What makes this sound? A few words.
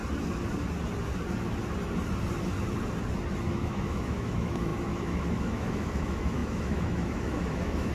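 diesel locomotive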